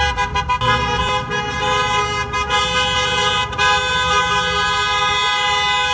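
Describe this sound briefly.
Car horns of parading Jeeps honking loudly and almost without a break, several held notes overlapping.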